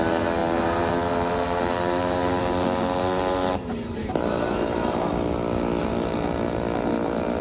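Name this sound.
scooter engine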